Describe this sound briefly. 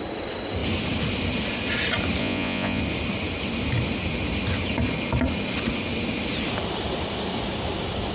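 Farmyard ambience: insects droning steadily and chickens clucking, with a few sharp knocks.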